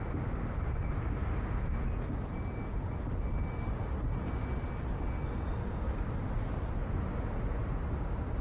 Nieuwendammerkade, Amsterdam, Nederland - Wasted Sound Twellegea
Wasted Sound along the water
Noord-Holland, Nederland, 6 November 2019, 12:15